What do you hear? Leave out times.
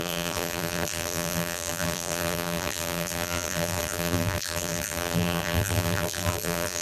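Close-up mouth sounds of a person chewing food.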